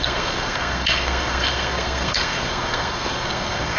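Mostly quiet, with a few faint sharp clicks of mussel shells being pried apart and handled by hand. The two clearest come about a second in and just past two seconds.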